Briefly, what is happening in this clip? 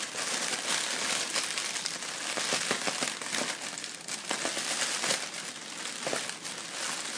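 Inflatable plastic air-pillow packaging being handled: continuous crinkling and rustling of the thin film, with occasional sharper crackles.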